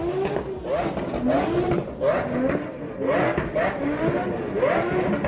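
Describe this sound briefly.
A car engine revved in quick, repeated throttle blips, its pitch rising and falling over and over.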